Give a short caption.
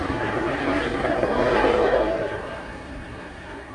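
Kawasaki OH-1 helicopter with twin turboshaft engines flying past: a whine of several stacked tones that shift in pitch over the rotor noise.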